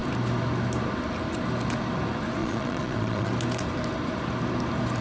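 A cat biting and chewing a red-leaf lettuce leaf: a few faint, sharp crunches over a low, steady room hum.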